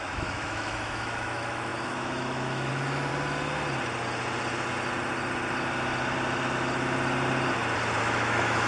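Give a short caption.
A motor vehicle's engine running.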